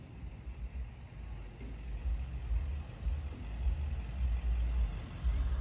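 Aiga bus engine rumbling and growing steadily louder as the bus draws up close, with traffic noise from the road.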